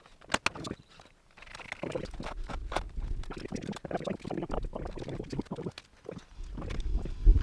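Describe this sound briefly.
Repeated clinks and knocks of metal bolts, nuts and frame parts being handled and fitted as the table is bolted back together, with long stretches of low rumble.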